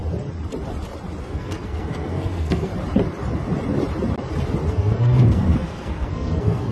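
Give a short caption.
Tractor engine running as the machine pushes through deep floodwater, with water sloshing and splashing and wind on the microphone, swelling louder several times.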